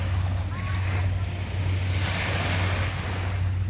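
Small waves lapping and washing onto a sandy shore, one swelling louder about halfway through, over a steady low rumble of wind on the microphone.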